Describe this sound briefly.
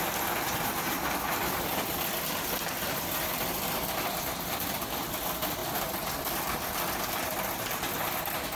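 Hail and rain pelting a patio and lawn, heard from indoors through a window: a steady rushing hiss dotted with many sharp ticks of hailstones striking.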